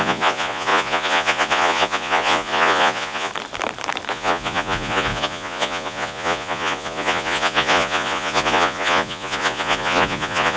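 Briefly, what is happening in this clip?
Rain pattering.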